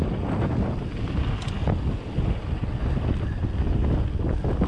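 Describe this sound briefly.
Wind buffeting the microphone over the crunch and rattle of a Rocky Mountain Instinct mountain bike's tyres rolling fast down a loose gravel trail, with scattered small knocks as it runs over stones.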